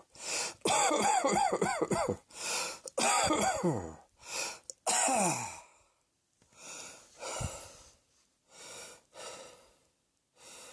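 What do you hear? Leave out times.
A person coughing.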